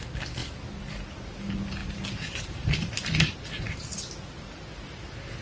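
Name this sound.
paper handling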